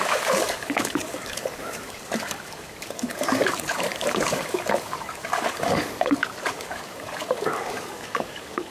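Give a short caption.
Dogs wading in shallow lake water.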